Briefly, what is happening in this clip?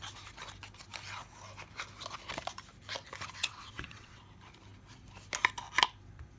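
Cardboard nail polish box being handled and opened, with scraping and rustling.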